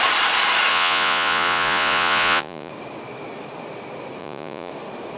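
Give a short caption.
A passenger train of coaches moving away, its rail noise slowly fading.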